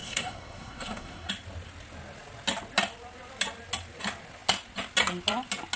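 Chicken adobo simmering in a pot on a gas burner, the sauce bubbling and popping in sharp, irregular clicks, a few every second.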